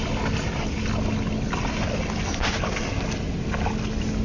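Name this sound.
ambience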